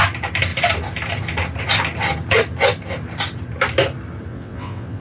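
Screwdriver working a screw inside the original Xbox's metal chassis: irregular light clicks and scrapes of the driver tip and the hand against metal and plastic, dying down near the end.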